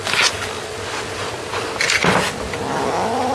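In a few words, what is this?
cat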